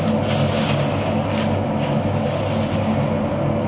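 A steady low machine hum, with faint soft rustling of a paper tissue being handled in the first part.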